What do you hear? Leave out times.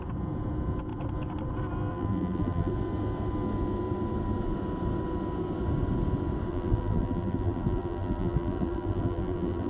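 Desert off-road race car running on a dirt road, heard from inside the cab.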